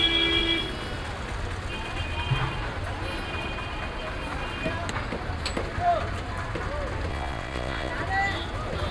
Bijapur, Central Market, Above the market
India, Karnataka, Bijapur, Market, Horn, crowd, road traffic, binaural